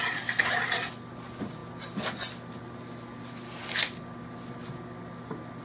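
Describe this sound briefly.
Metal parts of a Norinco SKS rifle being stripped and handled on a towel-covered bench: scattered small clicks and clinks.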